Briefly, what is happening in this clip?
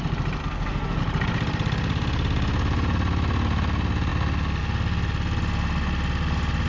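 Small boat outboard motor running steadily as the boat travels.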